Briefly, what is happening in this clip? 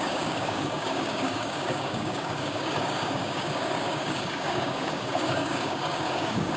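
Steamboat underway.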